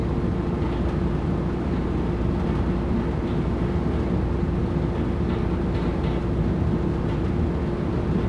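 Steady machine-like hum and rumble with one constant mid-pitched tone, with a few faint taps heard over it.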